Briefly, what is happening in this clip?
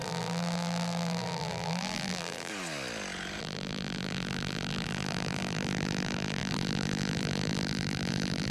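Gas chainsaw engine running steadily.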